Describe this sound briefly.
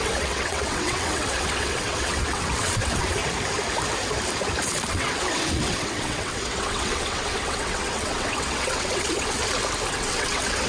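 Small rocky stream trickling steadily, with a few brief ticks and knocks from the rope being handled.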